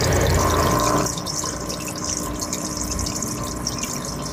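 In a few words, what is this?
aquarium bubbler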